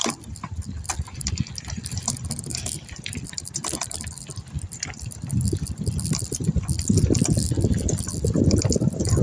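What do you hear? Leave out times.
Bike riding over rough ground: scattered clicks and rattles.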